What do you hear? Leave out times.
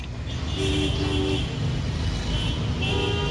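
Busy street traffic rumbling steadily, with background voices and a few sharp clicks.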